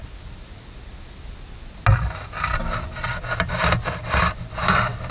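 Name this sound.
handling noise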